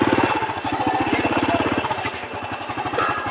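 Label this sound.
motorcycle engine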